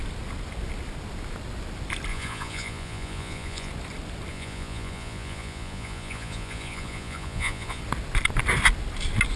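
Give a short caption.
Small waves lapping against a kayak hull over a low, steady background.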